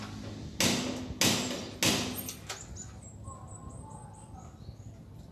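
Three short, harsh rasping strokes in the first half, about half a second each, from hand work on a steel trellis security door being fitted. After them the sound drops to a low background.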